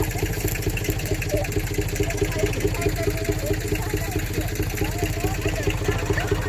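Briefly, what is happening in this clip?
Compact farm tractor's diesel engine running steadily at low speed, with a quick, even firing pulse.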